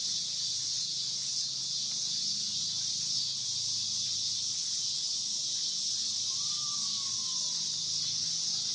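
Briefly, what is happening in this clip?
A steady, high-pitched chorus of insects shrilling without a break, over a low steady hum.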